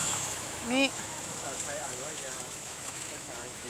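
Street traffic noise: a vehicle passing close at the start, fading within about half a second, then steady street noise with faint voices in the background.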